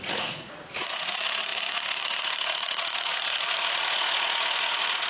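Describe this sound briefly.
JLD cordless impact driver hammering as its bit is driven into a wooden plank.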